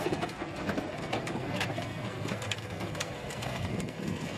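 Battery-powered ride-on toy Mercedes SUV driving over a concrete driveway: its small electric drive motors whirring and its hard plastic wheels rattling and clicking over the concrete.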